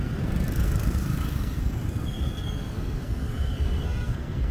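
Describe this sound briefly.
City street traffic: cars and motorbikes running past, a steady low rumble of engines and tyres.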